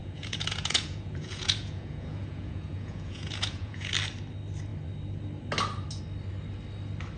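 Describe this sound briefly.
A small metal knife scraping the soft outer layer off a soaked white clay block, in about seven short scrapes coming in irregular bursts.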